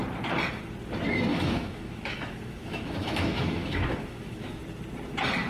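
Dishwasher door opened and its rack rolled out, with a string of clunks and clatters from the dishes and utensils as one is pulled out.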